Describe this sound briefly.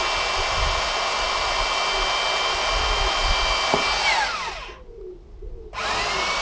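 Cordless drill running steadily with a whine as its bit bores through the rubber of a car tyre.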